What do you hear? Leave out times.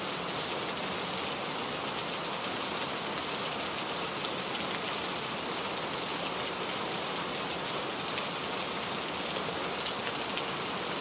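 Steady rain falling on a surface: an even hiss with scattered louder drop ticks.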